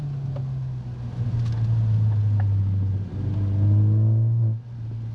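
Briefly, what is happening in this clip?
Car engine heard from inside the cabin, its pitch climbing and falling over and over as the car accelerates and eases off, with a few quick drops in pitch as gears change.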